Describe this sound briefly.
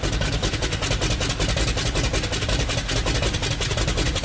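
Wright R-975 nine-cylinder radial engine of a BT-15 trainer running on a ground run.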